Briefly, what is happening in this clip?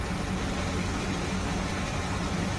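Chicken curry simmering and bubbling in a pan over a gas burner, under a steady low hum and hiss.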